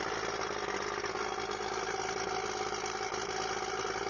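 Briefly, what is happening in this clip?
1973 Chrysler 70 hp three-cylinder two-stroke outboard motor idling steadily.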